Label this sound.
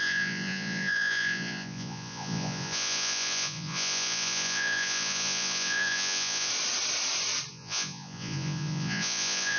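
air blow gun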